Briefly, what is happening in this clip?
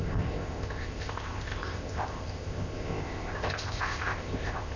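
A spoon stirring dry yeast and sugar into lukewarm water in a bowl to dissolve the lumps: scattered light clinks and swishes of liquid, over a steady low hum.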